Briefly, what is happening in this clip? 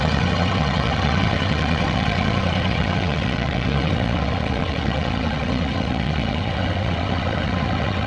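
Tractor diesel engine running steadily at one even speed.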